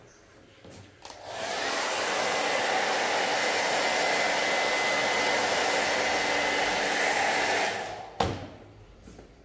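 Handheld heat gun blowing hot air to dry freshly screen-printed ink on a T-shirt. It comes on about a second in and cuts off about seven and a half seconds in, a steady rush of air with a thin whine through it. A sharp knock follows just after, as it is set back down on the table.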